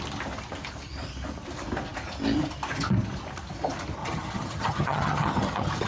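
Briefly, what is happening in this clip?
Piglets feeding from a rubber pan of wet mash.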